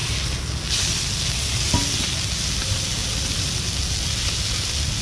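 Marinated fish and prawns sizzling on a large flat black griddle: a steady, loud frying hiss with a low rumble underneath, dipping briefly about half a second in.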